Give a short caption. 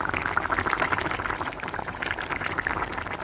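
Korean pork soft tofu stew (sundubu-jjigae) boiling in a pan.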